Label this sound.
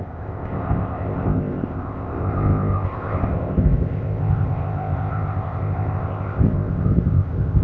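fire truck siren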